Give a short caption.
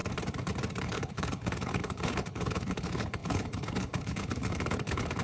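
Front-engine dragster's V8 running with all eight cylinders firing through open zoomie headers, a loud, choppy idle.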